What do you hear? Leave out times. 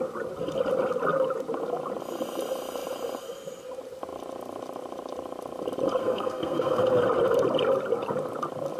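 Scuba diver breathing through a regulator underwater, muffled through the camera's underwater housing: three short hisses of inhaling, with longer gurgling surges of exhaled bubbles between them.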